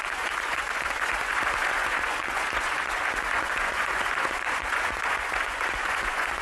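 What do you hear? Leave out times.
Audience applauding.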